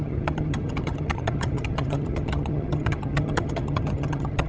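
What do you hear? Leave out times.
Keyboard typing.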